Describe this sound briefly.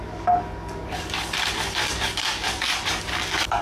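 Hand-twisted salt grinder (salt mill) grinding salt.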